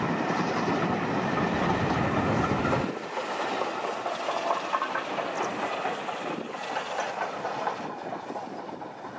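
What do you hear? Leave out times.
USATC S160 2-8-0 steam locomotive passing while hauling a train of coaches.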